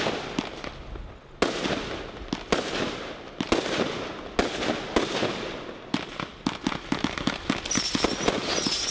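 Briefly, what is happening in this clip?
Brothers Pyrotechnics Godfather Display Kit, three linked consumer firework cakes, firing shot after shot.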